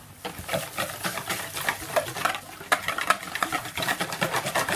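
Wire balloon whisk beating a wet batter of egg, water, psyllium husk and ground flaxseed in a plastic mixing bowl: fast, uneven clicking and scraping of the wires against the bowl, after a single knock right at the start.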